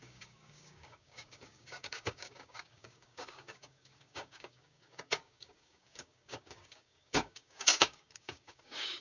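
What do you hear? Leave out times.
Hands handling and fitting plastic and metal printer parts: scattered light clicks and knocks with some rubbing, and a few sharper clacks.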